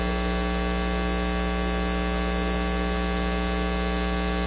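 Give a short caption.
Steady electrical mains hum in the recording, a low buzz with a ladder of higher overtones that never changes in pitch or level.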